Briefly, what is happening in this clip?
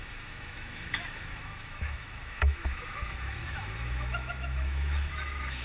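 City road traffic.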